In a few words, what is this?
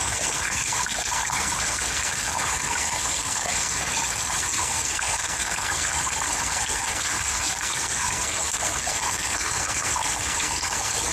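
stream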